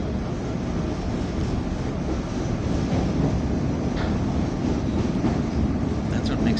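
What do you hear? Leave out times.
Steady low rumble of a CTA Blue Line rapid-transit car running at speed, heard from inside the car: wheels on the rails and the car's running noise.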